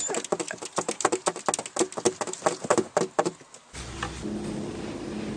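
A cat's paws patting rapidly against a car's side window glass, a fast run of sharp taps that stops suddenly about three and a half seconds in. After that, a faint steady hum.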